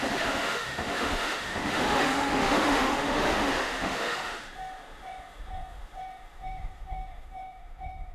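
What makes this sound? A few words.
level crossing, train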